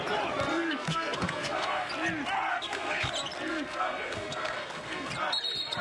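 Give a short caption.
Basketball game sound in an arena: a basketball bouncing on the hardwood court, with continuous crowd noise and voices.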